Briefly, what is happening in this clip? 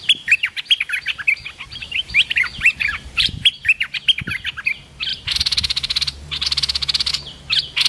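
Stripe-throated bulbuls chattering in rapid runs of short chirps, almost without a break: a caged decoy calling in a wild territorial bird.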